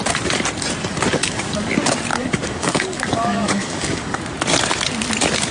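Irregular crunching and crackling clicks of movement on glacier ice, with a faint voice briefly in the middle.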